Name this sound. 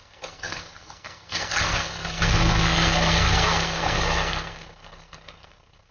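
sizzling pan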